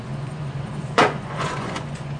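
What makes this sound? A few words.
power hammer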